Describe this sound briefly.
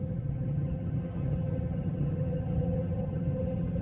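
Kintetsu limited express electric train running, heard from inside the passenger car: a low rumble with a steady motor whine.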